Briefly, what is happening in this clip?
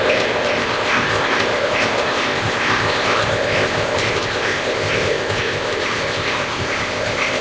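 Model freight train rolling along its track: rapid, even clicking of the wheels over the rail joints, over a steady mechanical hum.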